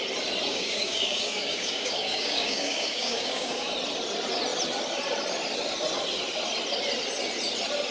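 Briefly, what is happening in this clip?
Caged double-collared seedeaters (coleiros) singing without pause, fast twittering phrases from several birds overlapping into a dense chatter.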